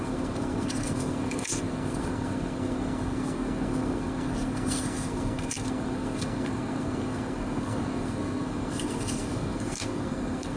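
Cardboard 1988 Donruss baseball cards being flipped one at a time to the back of a hand-held stack: a soft rustle, then a sharp papery snap as each card clears the stack, three times about four seconds apart. A steady low hum runs underneath.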